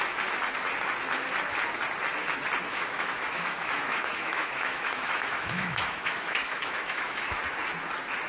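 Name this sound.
applause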